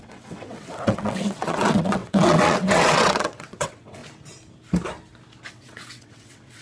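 A large cardboard printer box is handled and moved close by. A couple of knocks come first, then a loud scraping and rustling of cardboard lasting a second or so. A few single knocks follow.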